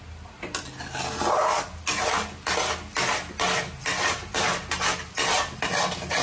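Metal slotted spoon scraping and stirring scrambled egg around an aluminium kadai, a quick run of scrapes about two or three a second. It starts about half a second in, is loudest near the start, and stops near the end.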